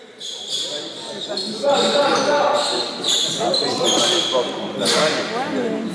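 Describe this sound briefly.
Basketball game sounds echoing in a large gym: a ball bouncing, shoes on the court and players' voices calling out.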